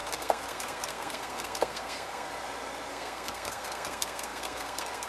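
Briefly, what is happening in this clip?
Playing cards dealt one at a time onto a table mat: a run of light, irregular clicks and slaps over a steady low hiss.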